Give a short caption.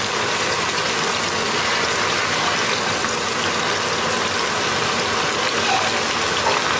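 Ground beef and onions frying in oil in a pan, a steady sizzle.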